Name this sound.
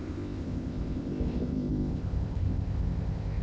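diesel locomotive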